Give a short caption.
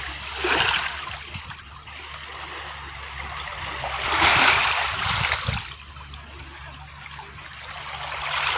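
Small sea waves lapping on a pebble beach.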